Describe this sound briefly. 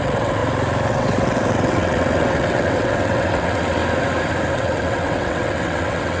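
Kubota DC-105X tracked rice combine harvester running at work while cutting rice, a steady engine and machinery hum that grows slightly fainter as it moves away.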